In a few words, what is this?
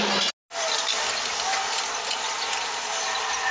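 wood and saw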